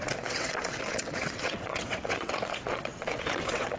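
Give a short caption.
Irregular light clatter of tableware being handled.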